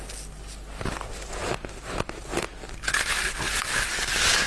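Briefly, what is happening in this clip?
Close-up crunching and chewing of chunks of frozen coloured shaved ice, a dense run of crisp crackling crunches.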